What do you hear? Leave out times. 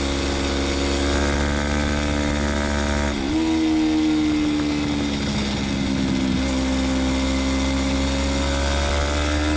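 Small-displacement race motorcycle engine at high revs on track, loud and steady. Its pitch climbs under acceleration and falls off under braking.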